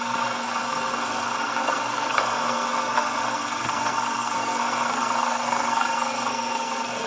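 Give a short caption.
Sherline vertical mill running.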